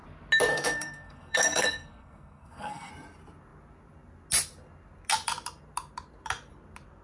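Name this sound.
pouring drink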